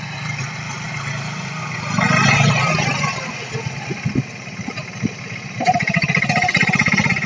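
Mahindra mini tractor's diesel engine running steadily under load as it pulls a tined cultivator through ploughed soil, its firing pulses clearly audible; it swells louder about two and a half seconds in.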